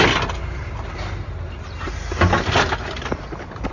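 Handling noise, rustling with a few scattered clicks and knocks, and a couple of louder bursts near three seconds in.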